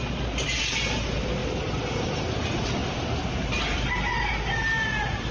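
A rooster crows once about four seconds in, one drawn-out call lasting over a second that drops in pitch at the end, over a steady rumble of city traffic. A brief hiss sounds just before a second in.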